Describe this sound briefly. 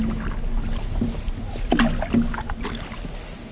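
Canoe paddling heard from inside the hull: paddle strokes swishing through the water.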